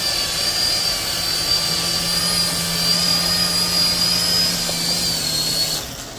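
KY202 Black Bee mini RC helicopter's electric rotor motors whining steadily in flight, the pitch wavering slightly. It lands and the motors cut off sharply about five and a half seconds in.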